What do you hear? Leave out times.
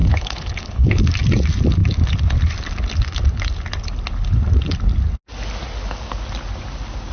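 Potato-and-cheese balls frying in shallow olive oil in a pan.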